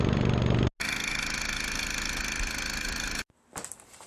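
Two spliced clips of small engines running. First a lawn mower engine runs loud with an even firing pulse. It cuts off abruptly about a second in and gives way to a steadier, somewhat higher-pitched engine sound, which also stops abruptly near the end. After that come quiet room tone and a few clicks.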